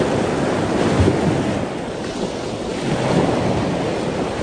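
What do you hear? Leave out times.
Wind noise on the microphone.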